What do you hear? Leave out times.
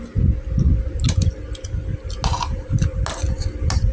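Metal spoon clinking and scraping against a plastic bowl of rice: a series of sharp clicks.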